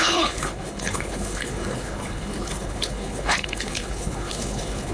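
Close-miked eating of crispy fried chicken katsu: bites and chewing with a few short, crisp crunches spread through.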